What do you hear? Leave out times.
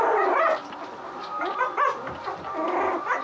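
Young puppies whining and yelping as they tussle: thin high whimpers.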